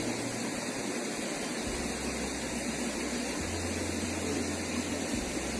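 Flood-swollen stream rushing steadily.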